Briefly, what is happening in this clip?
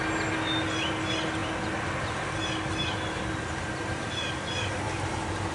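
Outdoor ambience: a steady low hum under an even background hiss, with faint, scattered short chirps of distant songbirds throughout.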